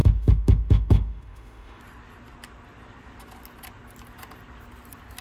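A quick run of about eight sharp metal knocks on a workbench, roughly five a second, lasting a little over a second and a half. Then only faint small clicks of metal parts being handled.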